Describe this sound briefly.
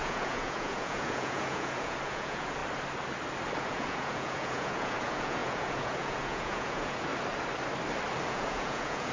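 Low waves breaking and washing over a flat sandy beach.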